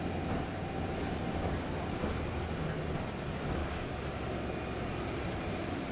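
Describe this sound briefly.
Interior of a 2011 Orion VII hybrid city bus under way: steady running noise of its drivetrain and tyres.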